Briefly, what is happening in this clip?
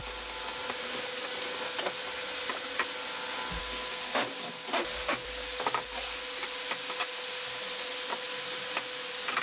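Woodworking handling sounds in a workshop.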